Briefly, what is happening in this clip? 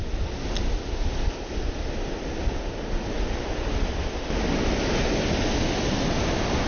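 Ocean surf washing in around the angler's legs, with wind buffeting the microphone as a low rumble.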